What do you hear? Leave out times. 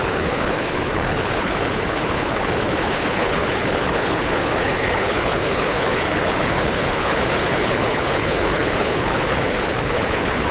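Steady rushing noise of airflow and engine heard on board a radio-controlled F-86 Sabre model jet in flight.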